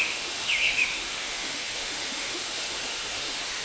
Grgar, Grgar, Slovenia - Near stream Slatna
Stream and birds in the forest. Recorded with Sounddevices MixPre3 II and LOM Uši Pro